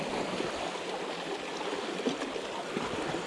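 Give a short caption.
Water washing and trickling over shoreline rocks: a steady rush.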